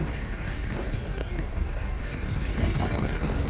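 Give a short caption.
Steady road and engine rumble heard from inside a moving car, with wind noise over it.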